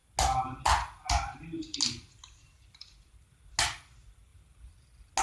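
Slime being pressed and slapped against a tile floor, giving sharp clicking pops: seven in all, spaced irregularly, two near the end close together.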